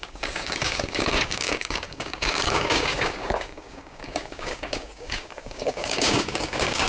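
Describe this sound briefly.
Heavy brown kraft wrapping paper being torn and crumpled as it is pulled away from a cardboard box. The rustling comes in irregular bursts, a few of them louder than the rest.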